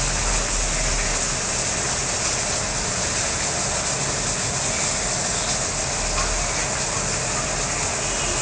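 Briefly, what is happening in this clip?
A steady, high-pitched hiss of background noise.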